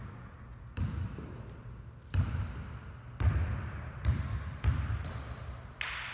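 Basketball bouncing on a hardwood gym floor: about six loud bounces, irregularly spaced roughly a second apart, echoing in the large hall.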